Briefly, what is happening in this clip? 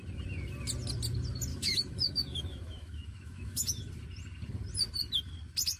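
Male Van Hasselt's sunbird (kolibri ninja, 'konin') singing vigorously: a fast, restless run of high, thin chirps, twitters and sharp ticks, broken by short pauses.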